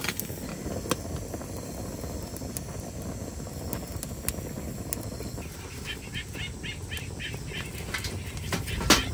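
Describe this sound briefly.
Outdoor ambience of a steady low rumble with scattered small clicks and crackles.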